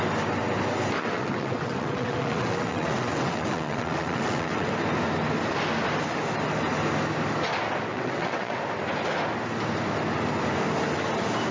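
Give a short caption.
A KMC 400 long-front demolition excavator's diesel engine and hydraulics run steadily under load while its demolition shear tears and drags sheet-metal roof cladding, with metallic clattering and scraping and a few sharper crashes of metal.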